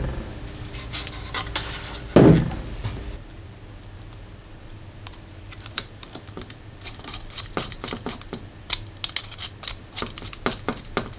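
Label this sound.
screwdriver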